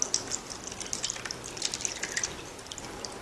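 Vinegar and hydrogen peroxide mix poured from a glass measuring jug into a plastic tub of salt: a faint trickle of small splashes and drips that dies away about three seconds in.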